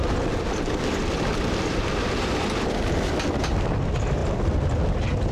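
Hurricane wind blasting over the sailboat, with rain driving against the cabin windows and heavy wind buffeting on the microphone: a loud, continuous rushing rumble.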